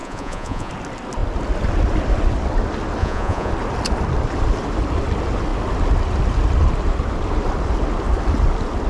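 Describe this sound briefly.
Fast-flowing creek water rushing steadily.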